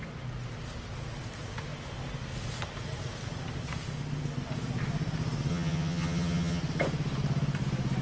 Sanmin, Kaohsiung - Next to schools